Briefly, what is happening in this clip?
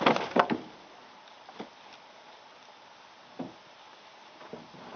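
Wooden poles and bamboo being shifted and pulled from a pile, knocking and clattering against each other in irregular knocks and thuds with quiet gaps between.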